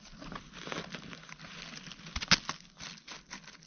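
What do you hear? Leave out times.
Knife blade scraping and digging into soil and dry leaf litter in short, irregular scrapes and crunches.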